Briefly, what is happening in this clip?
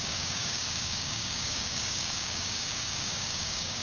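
Airbrush hissing steadily as compressed air sprays paint, its level rising and falling a little.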